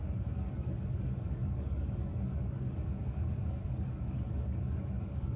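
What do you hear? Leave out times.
Steady low rumble of lab ventilation, likely a fume hood's exhaust fan.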